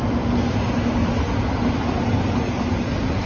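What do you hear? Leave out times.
Doctor Yellow, the 923-series Shinkansen inspection train, running through the station at high speed.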